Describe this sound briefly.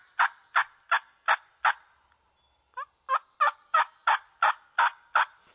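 Turkey yelping.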